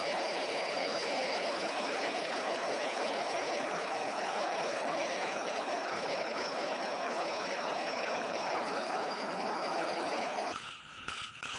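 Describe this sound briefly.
Steady jet aircraft noise in flight, with a high whine that drifts up in pitch.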